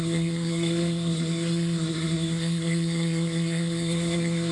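A quadcopter's electric motors and propellers whirring, heard close up from the camera on board: a loud, steady hum whose pitch wavers slightly as the throttle changes.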